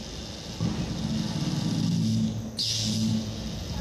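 Low electrical hum from high-voltage equipment powering up. It comes in about a second in, breaks near three seconds for a short hiss, then hums again briefly.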